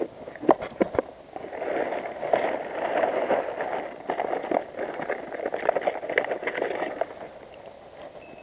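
A few sharp knocks, then a plastic bag being handled and opened, crinkling and rustling for several seconds before it quietens near the end.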